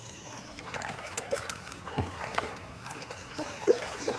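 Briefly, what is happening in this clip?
Kayak paddle blades dipping into and pulling through river water in irregular strokes, with splashing and dripping between them.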